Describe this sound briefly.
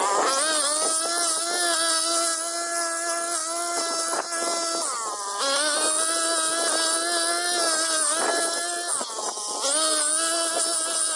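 Backpack brush cutter's engine running steadily as it cuts weeds.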